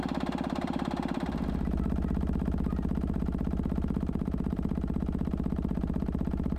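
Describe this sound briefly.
Stuart Turner H1 stationary engine running steadily with a rapid even beat, unloaded.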